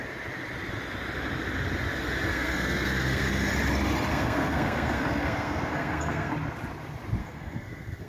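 A car driving past on the street, its tyre and engine noise swelling to loudest about three and a half seconds in and then fading away.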